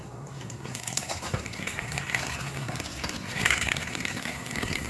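Kick scooter with a 3D-printed rear wheel rolling over concrete: a steady rolling rumble with scattered small clicks and scuffs, and a low hum that fades out about three seconds in.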